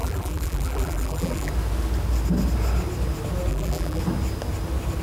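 Green colored pencil scratching faintly on sketchbook paper as grass is sketched in.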